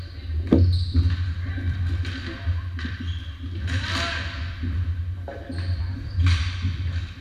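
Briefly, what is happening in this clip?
Floor hockey play in an echoing gym: sticks and ball knocking on the hardwood, short shoe squeaks and players calling out, over a steady low hum.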